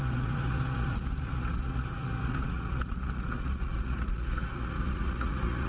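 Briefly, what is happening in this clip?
Honda NT700V Deauville's V-twin engine running steadily while the motorcycle is ridden, under a steady rushing noise.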